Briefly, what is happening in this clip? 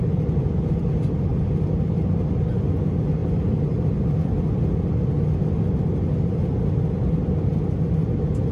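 Steady low rumble of jet engines heard inside an Airbus A321 airliner's passenger cabin.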